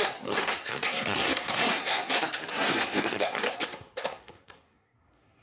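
Latex balloon rubbing and squeaking against the microphone as a pink balloon is handled and inflated right at it: a loud, scratchy rustle for almost five seconds that then dies down.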